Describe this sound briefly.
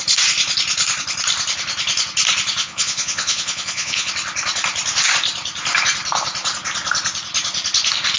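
Close-up handling sounds of fish and hooks on a plastic sheet.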